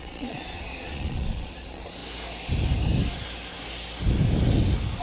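Water spraying from a hose spray wand through the fins of an air conditioner's condenser coils, a steady hiss as the coils are rinsed clean of dust. Three louder, deeper rushes come through it about a second and a half apart.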